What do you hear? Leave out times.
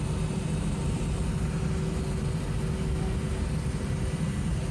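Jet airliner cabin noise during taxi: a steady low engine rumble heard from inside the cabin, with a hum that pulses at an even pace.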